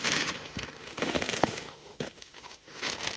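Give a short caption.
Clear plastic zip-top bag crinkling and rustling under gloved hands as a fish is slipped into it, with snow crunching as it is scooped in around the fish.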